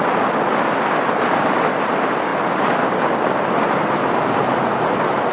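Four turboprop engines of a C-130 Hercules transport running, heard as a steady, even rushing noise with no clear propeller tone.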